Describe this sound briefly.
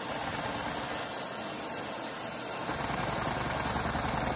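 A vacuum cleaner's motor running as the suction source for a large LEGO V-twin vacuum engine.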